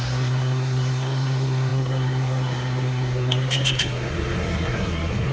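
A four-wheel drive's engine idling close by with a steady low hum, over the noise of other 4WDs driving past on a dirt track. A quick run of four sharp clicks comes about halfway through.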